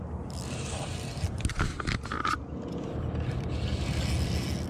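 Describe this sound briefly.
A spinning reel worked against a fish on a bent rod, with rustling and scraping of a jacket sleeve right at the microphone over a steady low rumble.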